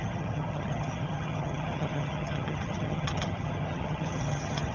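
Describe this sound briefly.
Boat engine running steadily: an unbroken low rumble with a faint steady whine above it.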